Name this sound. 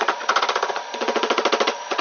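mallet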